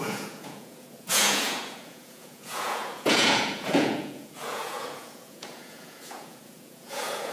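A man breathing hard after a heavy set of dumbbell extensions: about seven forceful, noisy exhalations half a second or so each. The loudest comes about three seconds in and starts suddenly, with a knock, just as he reaches the dumbbell rack.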